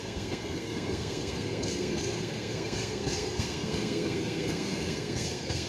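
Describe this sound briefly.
Passenger coaches of a departing train rolling past at low speed, wheels clattering over rail joints over a steady rumble.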